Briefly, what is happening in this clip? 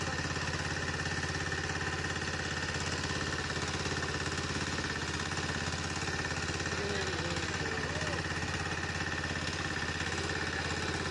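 Back-rotary power weeder's Kohler Lombardini diesel engine running steadily under load as its rear rotary tines churn through the soil.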